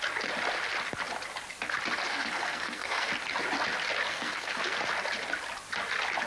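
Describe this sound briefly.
River water splashing and churning continuously as two men wrestle waist-deep in it.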